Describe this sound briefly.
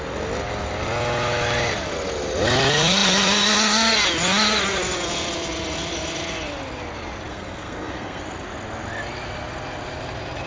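Electric motor and gears of a Tamiya Desert Gator 1:10 RC buggy whining, the pitch rising and falling with the throttle.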